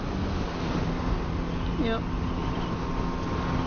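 Wind rumbling over a helmet microphone, with the steady hum of a Yamaha MT-09 SP's three-cylinder engine on a constant throttle at about 50 mph.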